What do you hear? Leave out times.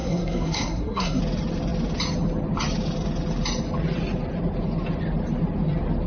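Laser screen-repair machine humming steadily with a faint constant tone.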